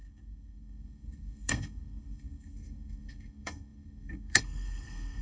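Utility knife scraping dried old glue off the edge of a wooden furniture part: a few sharp clicks of the blade, the loudest about four and a half seconds in, then a soft scraping.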